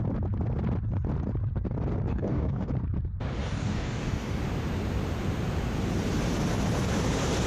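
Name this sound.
creek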